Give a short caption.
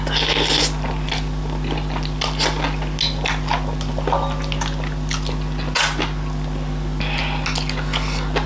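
Close-up mouth sounds of eating fufu, okra soup and chicken by hand.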